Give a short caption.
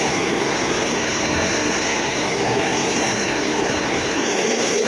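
Jet aircraft noise across an airport apron: a steady rushing.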